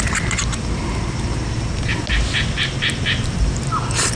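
Eating cold noodles with a fork from a camp bowl: a few light clicks of the fork against the bowl, then a short slurp as the noodles are drawn into the mouth near the end.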